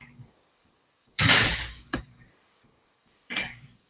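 A single heavy thump that dies away over about half a second, followed by a sharp click, then a few fainter short knocks.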